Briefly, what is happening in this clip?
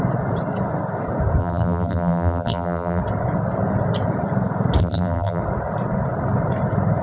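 People eating rice and fish curry by hand: many small wet clicks of chewing and lip-smacking, scattered irregularly over a steady low hum.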